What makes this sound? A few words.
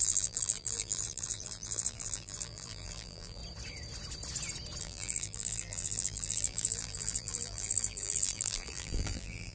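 nestling birds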